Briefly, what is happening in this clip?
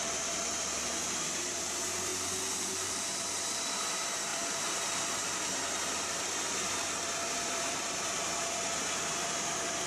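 Loud, steady whooshing roar of a chassis dynamometer cell, the dyno's cooling fan and rollers running, with a faint steady whine; no rising rev sweep of a full-throttle pull.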